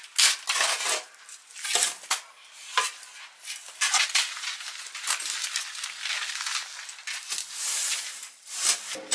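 Metal shovel scraping and scooping sand on a concrete floor and tipping it into a steel wheelbarrow: an irregular run of gritty scrapes and metal clanks.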